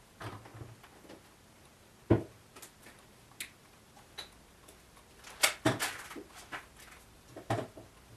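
Scattered clicks and knocks of plastic bottles, caps and a funnel being handled on a workbench, with one louder thump about two seconds in. A crinkly rustle of a plastic bag comes around five and a half seconds in.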